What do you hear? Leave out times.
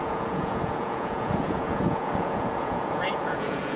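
Steady vehicle hum and road noise heard from inside the cab.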